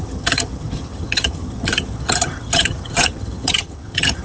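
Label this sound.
nut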